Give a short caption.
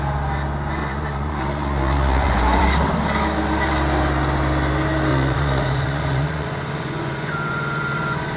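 Caterpillar 259B3 compact track loader's diesel engine running steadily.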